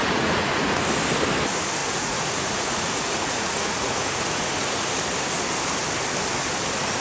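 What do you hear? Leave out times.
Mountain river rushing over boulders in white-water rapids, a steady loud roar of water.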